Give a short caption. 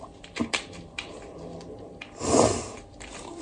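Soft clicks and taps from hands fiddling with a packet, trying to get it open.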